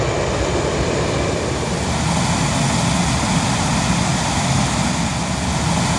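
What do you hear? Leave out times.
Aircraft engine noise: a steady rushing drone that grows gradually louder and brighter.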